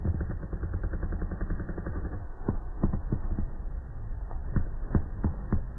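Maine Coon cat chewing chicken, played back in slow motion: the chewing comes through as deep, muffled clicks over a low rumble. A run of louder clicks comes from about two and a half seconds in.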